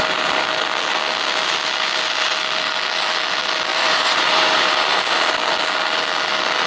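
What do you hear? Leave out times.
MIG welding arc running a continuous bead of 0.047-inch aluminum wire on a cast-aluminum light pole base: a steady crackling hiss with a faint steady high tone under it.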